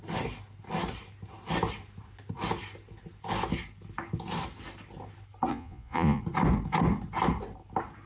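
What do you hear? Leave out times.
Kitchen knife slicing an onion on a wooden cutting board.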